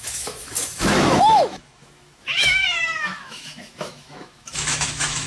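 Domestic cat meowing: a loud, harsh call about half a second in, then a shorter meow falling in pitch about a second later.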